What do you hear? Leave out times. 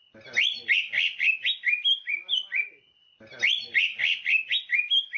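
Male green leafbird (cucak ijo) singing.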